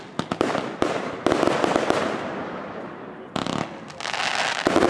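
Fireworks display: a rapid run of sharp bangs and cracks in the first second, then a dense crackling hiss. Another burst of bangs comes in near the end.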